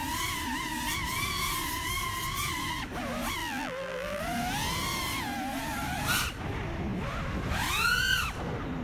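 FPV freestyle quadcopter's brushless motors and propellers whining. The pitch holds steady for about three seconds, then swoops down and up with sharp throttle changes, and climbs and falls steeply once near the end.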